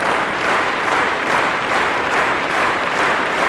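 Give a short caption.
Audience applauding.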